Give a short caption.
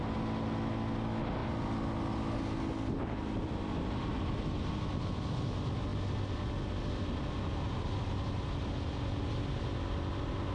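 Motorcycle engine running at a steady cruising speed, under steady wind rush on the microphone.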